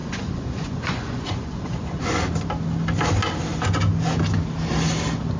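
A few sharp clicks and light rubbing as a mains power cord is handled and plugged into the back of a bench DC power supply.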